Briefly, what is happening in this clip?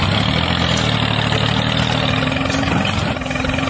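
Tractor engine running steadily at a low idle-like chug.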